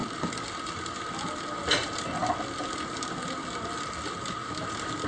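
3D-printed wind-up fan driven by a tape-measure spring, its plastic gear train running with a steady high whine, and a single click about two seconds in.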